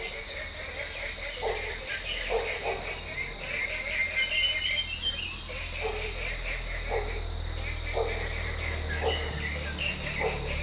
種瓜路6號, Puli Township - Early morning
Bird calls, Frogs sound, Early morning, Dogs barking
Nantou County, Taiwan, 10 June 2015, ~05:00